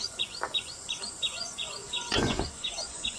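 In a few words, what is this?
bird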